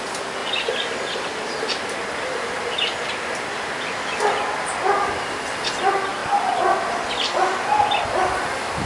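Small birds chirping in short, scattered calls. From about halfway through, a dog barks a rapid string of times, louder than the birds.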